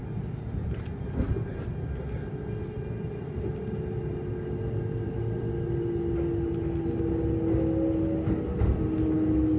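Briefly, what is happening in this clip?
Kintetsu 1233 series electric train pulling away, heard from inside the passenger car.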